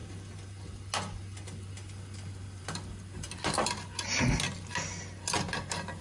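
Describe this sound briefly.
Scattered light clicks and taps of a plastic spoon knocking against a small saucepan of boiling water.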